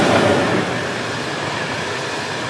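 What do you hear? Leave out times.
A train passing by.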